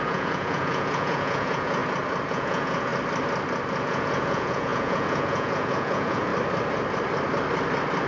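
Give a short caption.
2000 Kenworth W900 semi truck's diesel engine idling steadily.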